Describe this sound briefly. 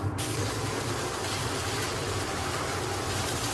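Pan of chili simmering on the stove: a steady bubbling hiss.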